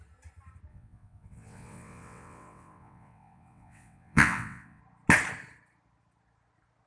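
A motor vehicle running past with a low, rapidly pulsing rumble, then two loud sharp knocks about a second apart.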